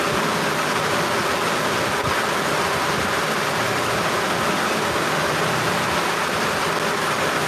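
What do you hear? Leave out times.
Steady room noise: an even hiss with a faint humming tone, unchanging throughout.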